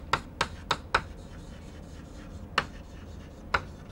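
Chalk writing on a blackboard: sharp taps and short strokes of the chalk against the board, a quick run of about six in the first second, then a few spaced-out taps.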